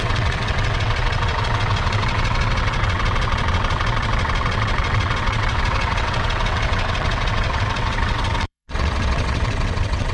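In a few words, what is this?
tractor engine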